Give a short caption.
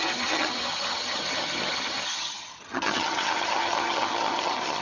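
Milwaukee cordless ratchet running steadily, its motor whining as it spins hood-hinge bolts.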